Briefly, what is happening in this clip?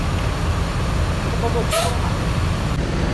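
Mercedes-Benz-engined coach running slowly with a steady low rumble.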